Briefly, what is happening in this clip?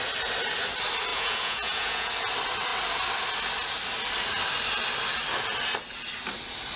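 Plasma torch of a CNC plasma cutting table with a Hypertherm power source, cutting thin sheet metal with a loud steady hiss.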